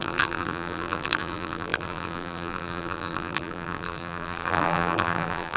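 Car engine running with steady cabin noise and a low hum, a few faint clicks, and a brief louder rush about four and a half seconds in.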